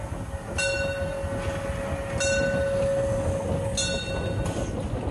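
Steam locomotive 99 7203 moving slowly past at close range, its running gear rumbling. Sharp exhaust beats come about every one and a half seconds, over a steady hiss and tone.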